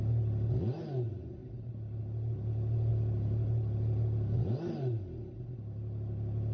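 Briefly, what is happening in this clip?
Yamaha MT-09 Tracer's 847 cc inline three-cylinder engine idling steadily and revved in about seven short throttle blips, each a quick rise and fall in pitch.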